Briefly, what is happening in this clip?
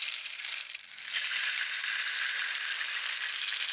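Wooden rain stick tilted slowly so its filling trickles down inside it, giving a long, gradual, sustained rain sound: a steady high hiss of tiny pattering grains.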